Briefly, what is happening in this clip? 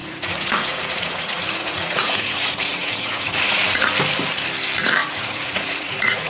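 Prawns and bell peppers sizzling in sauce in a ZWILLING Nova Plus wok as a metal spatula stirs and tosses them, scraping and knocking sharply on the pan.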